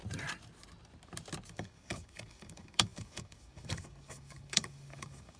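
Plastic clicks and knocks as a headlight switch assembly is fumbled and pushed back into its clip-in opening in a car dashboard, the loudest click about two and a half seconds in. A faint low hum runs for about a second and a half near the end.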